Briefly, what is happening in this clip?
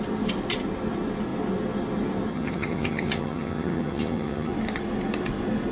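A cat eating dry kibble from a tray: scattered sharp clicks and crunches, a few at a time, over a steady low hum.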